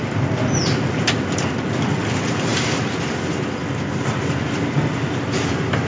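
Steady low rumble of a vehicle in motion, with a few light clicks and rattles and one short falling squeak about half a second in.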